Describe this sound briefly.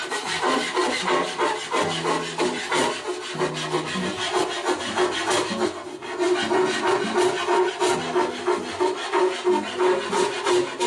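A hand file rasping back and forth along the cut edges of a white board panel, smoothing down freshly cut doorways.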